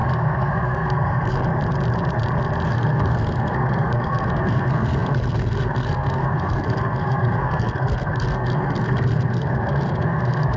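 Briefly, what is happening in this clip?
Steady road and wind noise picked up by a camera mounted on a moving road bicycle: an even rumble and hiss of tyres on asphalt and air rushing past.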